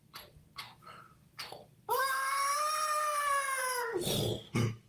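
A few short taps about twice a second. About two seconds in they give way to a loud, high-pitched, drawn-out scream lasting about two seconds, rising and then slowly falling in pitch. A short low grunt comes just after it.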